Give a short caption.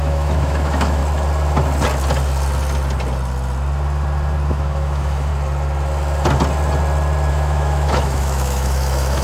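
Bobcat 773 skid-steer loader's diesel engine running as the machine drives and turns on dirt, its pitch shifting up and down with throttle and load.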